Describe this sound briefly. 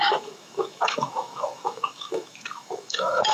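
Close-up mouth sounds of chewing a mouthful of Isan sausage, in irregular short bursts.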